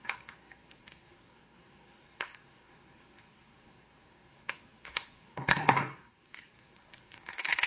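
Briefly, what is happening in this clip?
Scissors snipping and clicking as they cut tape wrapped around a small plastic zip bag, in scattered short clicks.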